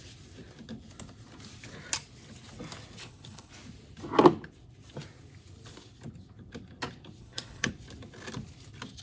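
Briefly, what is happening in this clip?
Pliers and hands working on hoses, clamps and fittings in a truck's engine bay: scattered small clicks, taps and rattles.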